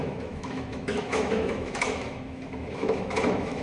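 Wires being worked into the breaker terminals of an electrical control panel by hand: several light clicks and rustles, a little under a second apart.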